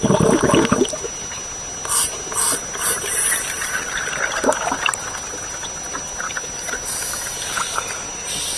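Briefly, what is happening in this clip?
Pool water sloshing and gurgling around a camera at the surface.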